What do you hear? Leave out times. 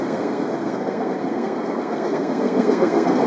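Cars of a BNSF intermodal freight train rolling past, with wheels clattering over the rails. The steady rumble swells and eases as cars go by.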